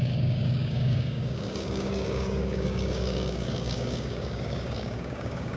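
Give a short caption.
Desoutter I monoplane's 115 hp Cirrus Hermes engine and propeller droning steadily in flight.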